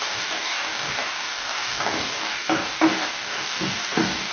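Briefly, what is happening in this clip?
Greens frying with a steady sizzle in a stainless steel pot, stirred with a wooden spoon that knocks and scrapes against the pot again and again.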